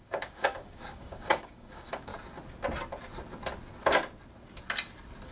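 A screw being turned out of a computer's sheet-metal case with a screwdriver: irregular scraping clicks of metal on metal, the loudest about four seconds in.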